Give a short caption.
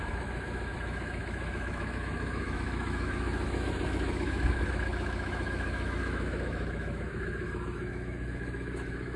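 2008 Ford Transit van's engine idling steadily after a cold start.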